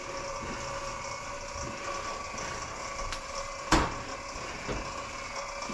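Drain-cleaning machine running steadily, turning its cable down a grease-clogged kitchen drain line, with a single sharp knock about three and a half seconds in.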